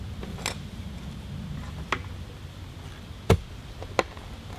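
Clamshell post hole digger jabbed into the dirt, four sharp strikes at uneven intervals, the one about three and a half seconds in the loudest.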